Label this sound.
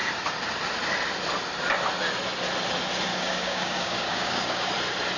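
truck engine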